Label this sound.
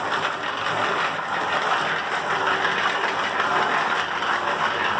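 cement mixer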